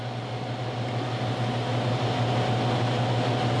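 Beer being poured from a bottle into a tasting glass, a steady rushing fizz that grows slightly louder, over a constant low hum.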